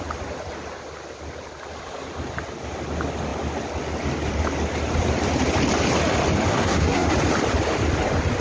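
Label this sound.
ocean waves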